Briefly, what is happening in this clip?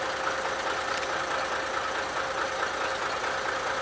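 Narrow-gauge diesel locomotive engine idling steadily, with a steady hum.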